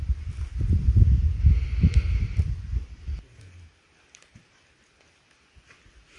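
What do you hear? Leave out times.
Low, uneven rumbling and scuffing noise on the camera's microphone.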